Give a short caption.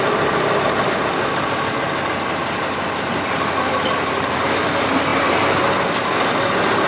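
Heavy logging machinery running: an engine revving up and down under load.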